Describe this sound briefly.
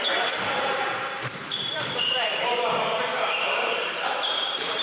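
Basketball bouncing on a hardwood court during live play, with players' voices, echoing in a large gym hall.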